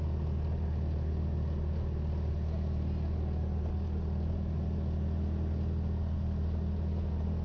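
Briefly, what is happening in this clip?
ATV engine and drivetrain running steadily while driving along a gravel trail: a loud, even low drone with rumbling noise over it, holding the same speed throughout.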